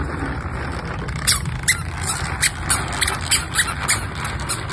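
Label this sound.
baby walker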